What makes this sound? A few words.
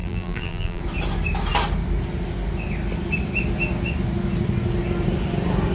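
bird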